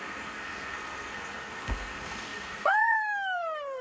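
A single dull thud about halfway through, as the gymnast lands her dismount on the mat. Then, near the end, a loud, long, high-pitched "woo" cheer that rises briefly and glides down in pitch.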